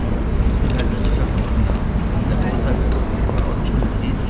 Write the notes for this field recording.
Sunday evenig at Marktplatz, Halle. No cars around, surprising. Sound of trams, 6pm bells, (Sony PCM D50, Primo EM172)